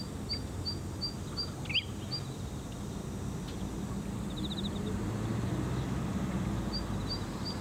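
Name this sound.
car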